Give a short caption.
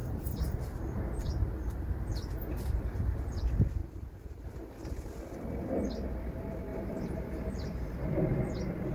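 Outdoor field ambience.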